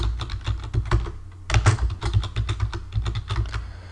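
Typing on a computer keyboard: a run of quick keystrokes with a brief pause about one and a half seconds in, over a steady low hum.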